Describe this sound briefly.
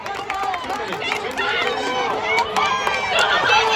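Grandstand crowd of spectators at a track race: many overlapping voices talking and calling out at once, with the noise rising in places.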